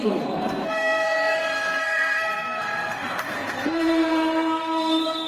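Two long, steady horn blasts of about two and a half seconds each, the second lower in pitch than the first, over the noise of a busy gym.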